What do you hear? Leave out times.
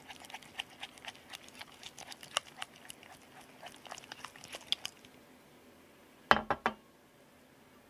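Slime mixture of laundry glue and borax being stirred in a ceramic bowl with a thin wooden stick: a long run of small clicks and wet ticks of the stick against the bowl.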